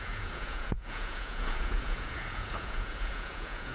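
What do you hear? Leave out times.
Whitewater rapids rushing and splashing around an inflatable raft, a steady wash of water noise.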